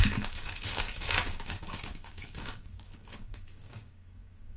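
Foil wrapper of a Select soccer trading-card pack being torn open and crinkled in the hands. The crinkling is busiest for the first couple of seconds, then dies down to a few small clicks about three seconds in.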